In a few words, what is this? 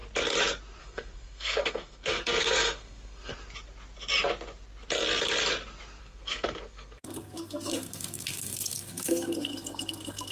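metal bowl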